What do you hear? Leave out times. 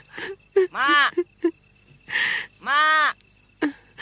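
People's voices in short bursts of calling and talking.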